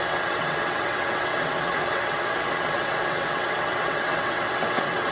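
Steady whir and rush of a Koolant Koolers 5-ton air-cooled chiller running with its one-horsepower water pump on and the compressor not yet started, with a few faint steady tones over the noise.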